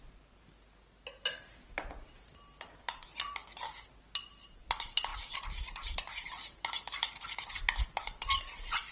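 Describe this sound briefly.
Metal palette knife stirring red paste colour into clear piping gel in a bowl, scraping and clicking against the bowl.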